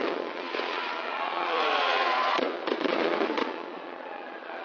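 Aerial fireworks exploding overhead: a sharp bang at the start and three more close together about two and a half to three and a half seconds in, over a continuous hiss of noise.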